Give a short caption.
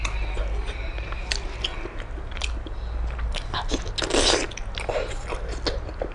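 Close-miked eating of sticky sauce-glazed pork.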